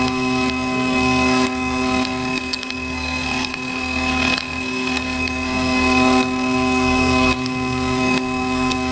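Steady electrical hum and hiss on a Cessna 152's intercom audio, with the aircraft's engine running underneath at taxi power.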